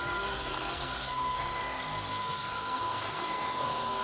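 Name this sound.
vacuum cleaner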